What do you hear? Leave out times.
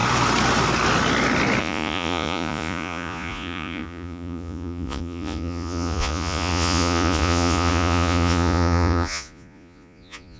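A motor vehicle's engine running close by, louder in two swells.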